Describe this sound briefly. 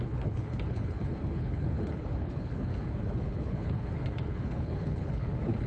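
Steady low rumble of an AVE high-speed train running at speed, heard from inside the passenger carriage, with a faint high whine and a few faint scattered clicks.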